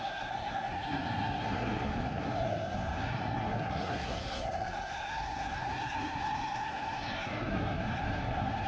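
Custom-built FPV quadcopter's brushless motors and propellers whining, the pitch rising and falling with the throttle and dropping briefly about four seconds in and again near the end, with wind rumble on the camera's microphone.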